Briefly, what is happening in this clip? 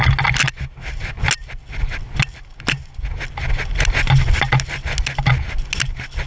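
Tracking dog sniffing and snorting close to the microphone as it works through forest undergrowth, with constant scraping and rustling of brush and fur against the camera.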